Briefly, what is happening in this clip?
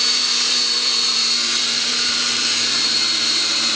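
Angle grinder with a cutting disc cutting through the steel blade of an old hoe: a steady hiss over the motor's whine. The whine sags and recovers several times as the disc is loaded.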